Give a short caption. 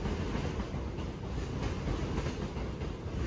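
New York City Subway 1 train of R62A cars pulling out of the station, its wheels clattering over the rail joints and the rumble building as it gathers speed.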